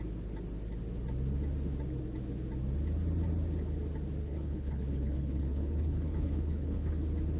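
Steady low road and engine rumble heard inside a car's cabin at freeway speed, growing a little louder about three seconds in, with faint, even ticking on top.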